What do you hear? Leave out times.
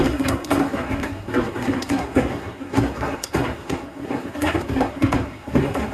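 Front-loading washing machine drum turning in the wash, clothes and water sloshing and splashing against the door glass over a steady motor hum.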